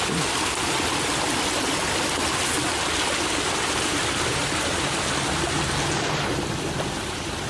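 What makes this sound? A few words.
stream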